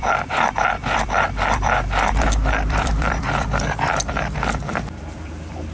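Stone roller grinding wet red chilli spice paste on a stone slab (sil batta), in quick rhythmic rubbing strokes about four a second that stop about five seconds in.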